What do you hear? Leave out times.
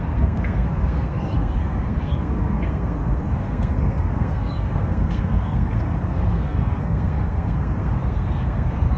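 Steady low rumble of outdoor background noise, with faint short bird calls scattered through it.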